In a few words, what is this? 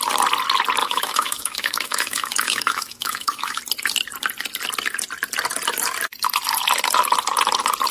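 tap water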